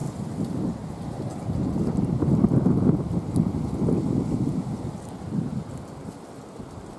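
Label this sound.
microphone noise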